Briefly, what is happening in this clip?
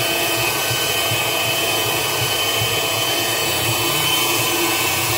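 Hutt DDC55 window-cleaning robot running on the glass, its suction fan giving a steady whine of several tones over a hiss as it wipes with damp cloth pads.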